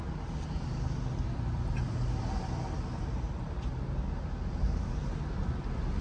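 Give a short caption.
Car driving, heard from inside the cabin.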